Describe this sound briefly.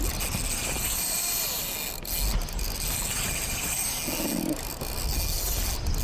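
Daiwa Luvias 2506H spinning reel working under load while a large carp is played on an ultralight rod, with gusty wind on the microphone.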